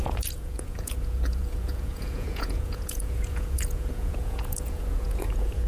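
Close-miked mouth sounds of a person eating mansaf by hand: chewing with scattered wet clicks and smacks, the loudest about half a second in, over a faint steady hum.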